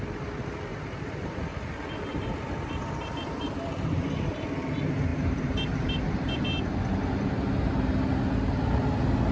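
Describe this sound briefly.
Decorated farm tractors driving past one after another, their diesel engines running.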